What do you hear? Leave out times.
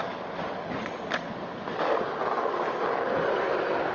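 Skateboard wheels rolling on smooth concrete, with sharp clacks of the board popping and landing scattered through.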